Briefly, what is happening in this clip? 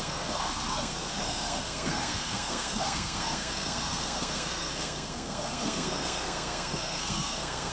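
Pressure washer running steadily, its high-pressure jet hissing and spattering against a truck's rear bumper, over a constant low motor drone.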